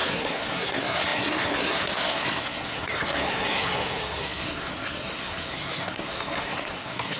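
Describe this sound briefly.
Small lake waves lapping on a rocky shore, a steady rush of water noise with a few faint clicks.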